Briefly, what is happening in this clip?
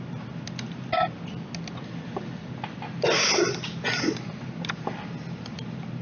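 Steady low room hum with a few scattered computer mouse clicks.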